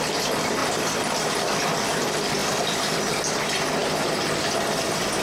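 Nocino, a homemade walnut liqueur, pouring steadily from a large glass jar through a filter, a continuous splashing trickle of liquid.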